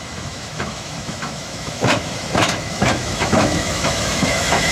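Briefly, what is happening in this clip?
SR S15 class 4-6-0 steam locomotive passing close by with its train.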